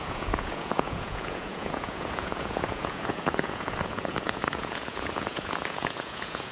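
Steady heavy rain falling during a storm, with many sharp drop taps close by.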